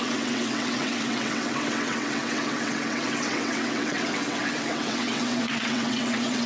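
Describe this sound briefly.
Aquarium filter and circulation pump running: steady running water with a constant low hum.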